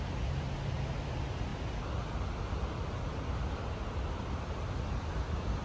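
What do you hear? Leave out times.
Wind buffeting the microphone.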